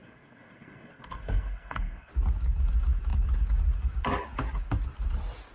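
Scattered sharp clicks and knocks over low thumping handling noise, close to the microphone, starting about a second in. The loudest single click comes about four seconds in.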